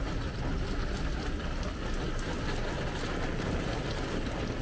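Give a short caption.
City street traffic on a wet road: car engines running and passing, with a steady hiss.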